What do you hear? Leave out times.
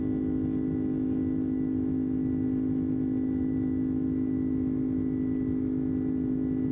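Boeing 767-300 cabin noise in the climb after takeoff: the steady drone of the turbofan engines heard from inside the cabin, with a strong low hum and a thin high tone over a rumble.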